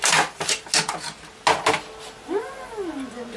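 Plastic and paper packaging crinkling in sharp, separate bursts as store-bought items are unwrapped by hand. About two and a half seconds in comes a short call that rises and falls in pitch, with a briefer one just before the end.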